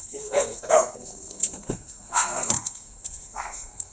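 A dog barking several times, in two short bursts.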